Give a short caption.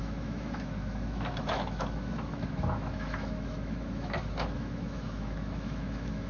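JCB backhoe loader's diesel engine running steadily under load while it digs into the hillside, with irregular sharp clanks and knocks from the working bucket and soil and stones.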